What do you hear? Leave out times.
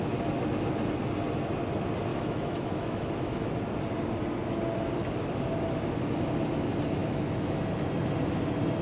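Steady drone inside the cab of a Kenworth T680 semi truck cruising at highway speed: its Paccar MX-13 diesel engine running under light load, mixed with road and tyre noise.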